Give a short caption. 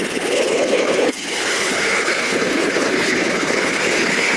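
Homebuilt gas-turbine jet engine made from scrap parts, running loud on pressurised kerosene with no throttle valve, so at full throttle.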